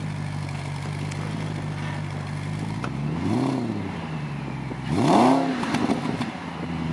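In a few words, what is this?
car exhaust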